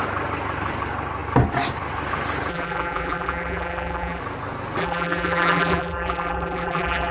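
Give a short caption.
Tractor engine idling steadily.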